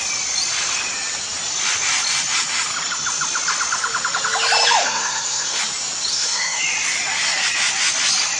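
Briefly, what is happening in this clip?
Insects chirping steadily at a high pitch in an even pulse.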